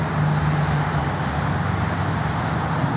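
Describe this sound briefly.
Road traffic noise: a steady rush of vehicles.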